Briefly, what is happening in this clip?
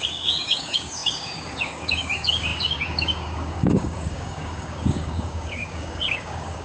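Small birds chirping over a steady low rumble from a distant diesel locomotive that slowly grows louder.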